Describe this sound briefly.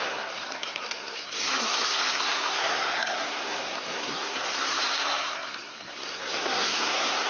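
Sea waves washing over a pebble beach.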